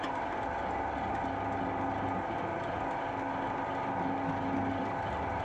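Twin-shaft shredder running with its interlocking cutter discs turning empty, a steady mechanical whine over a low hum.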